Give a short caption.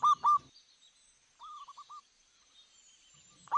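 Zebra dove (perkutut) cooing.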